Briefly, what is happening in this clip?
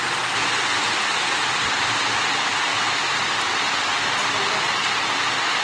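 Fresh cow's milk pouring in a steady stream from a stainless steel milking bucket through a cloth strainer into a metal milk can.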